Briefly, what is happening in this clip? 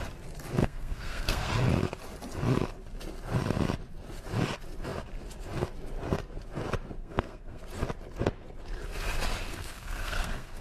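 Close-up chewing and crunching of refrozen shaved ice, a dense run of crisp crunches that goes on without a break.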